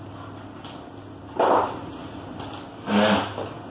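Black plastic milk crates being handled and set down on a wood floor: a sharp knock about one and a half seconds in, then a longer clatter near the end.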